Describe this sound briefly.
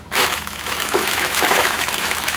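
Shiny plastic packaging bag crinkling and rustling in irregular handfuls as it is handled and opened and a small boxed toy is pulled out.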